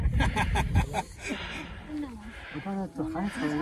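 People talking indistinctly, louder in the first second, over a steady low rumble of wind on the microphone.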